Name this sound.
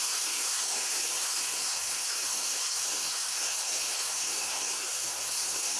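frying oil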